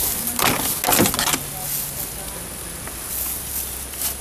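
A car's rear door is unlatched and pulled open: one sharp loud click, then two smaller knocks within about a second and a half as the door swings out.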